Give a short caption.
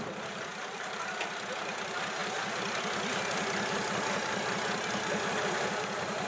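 Mercedes 270 CDI five-cylinder diesel in a Range Rover Classic trayback running at low revs with a diesel clatter, as the truck creeps nose-first down a steep dirt bank.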